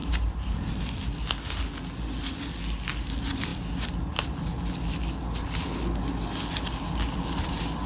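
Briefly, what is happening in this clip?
A metal crochet hook working single crochet stitches in stiff, flat tape yarn close to the microphone: a steady run of small irregular rustles and clicks as the yarn is hooked and pulled through.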